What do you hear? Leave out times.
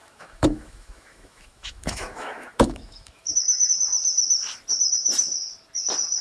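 Two sharp knocks with some rustling between them.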